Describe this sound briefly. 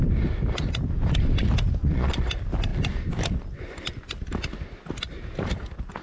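Footsteps on a dry dirt trail, a steady series of crisp crunches.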